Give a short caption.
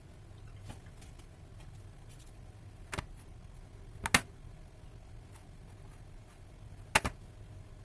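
Hands kneading sticky pizza dough on a plastic tray: three sharp knocks against the tray.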